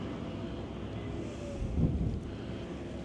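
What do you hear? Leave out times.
Distant combines and a tractor with a grain cart running across a field.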